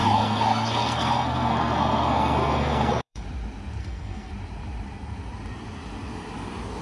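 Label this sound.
police car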